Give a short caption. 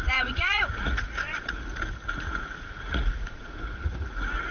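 A sculling boat under way: water rushing past the hull and wind on the boat-mounted microphone, with a few sharp knocks from the oars and rigging.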